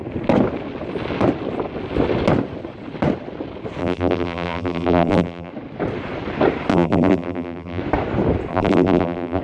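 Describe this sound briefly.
Aerial firework shells bursting.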